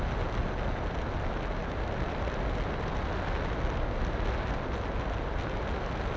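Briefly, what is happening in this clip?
Steady rushing noise of airflow and motor on the onboard camera microphone of a radio-controlled FPV model aircraft in flight, loud and unbroken.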